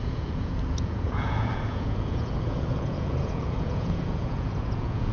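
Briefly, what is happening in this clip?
Wind buffeting the microphone: a steady low rumble with no let-up.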